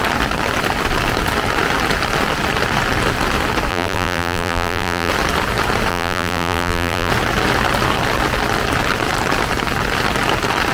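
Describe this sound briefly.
Steady rain hitting a plastic umbrella overhead: a dense, even patter of drops that runs on without a break.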